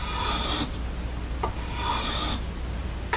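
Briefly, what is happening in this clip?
Knife blade drawn across the oiled fine stone of a Smith's Tri-Hone.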